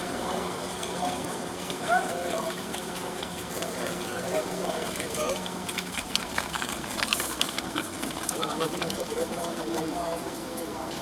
Rue Auguste Blanqui, Saint-Denis, France - Place de la Halle C&A
This recording is one of a series of recording mapping the changing soundscape of Saint-Denis (Recorded with the internal microphones of a Tascam DR-40).